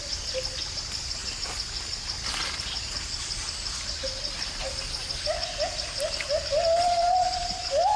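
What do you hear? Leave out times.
Gibbon calling.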